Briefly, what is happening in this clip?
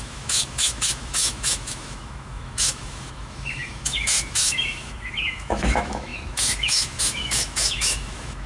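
WD-40 aerosol can sprayed in many short hissing bursts, penetrating oil worked onto the seam and studs of an engine case that the owner suspects is held by corrosion or rust.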